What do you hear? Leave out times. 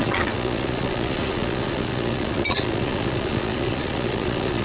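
Scattered metallic clinks and knocks of hand tools on steel parts during work on a van's transmission and clutch, over a steady low hum.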